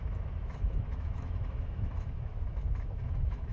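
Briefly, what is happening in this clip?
Sportsmobile camper van driving, heard from a camera on its roof: a steady low rumble of engine and tyres.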